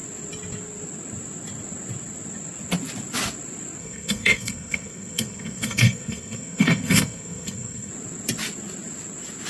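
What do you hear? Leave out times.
Small steel rifle parts clicking and tapping as they are handled and fitted into a Mauser M48 receiver by hand.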